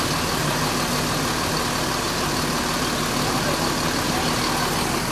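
Intercity bus engine idling steadily, a low even hum.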